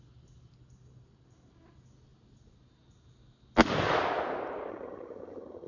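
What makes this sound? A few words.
rifle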